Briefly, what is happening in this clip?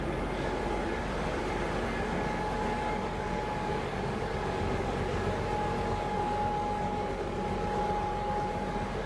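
Diesel shunting locomotive engines running steadily.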